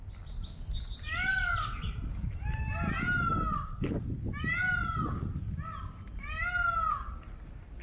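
Indian peafowl (peacocks) calling: four loud cries, each rising and falling in an arch, a little under two seconds apart.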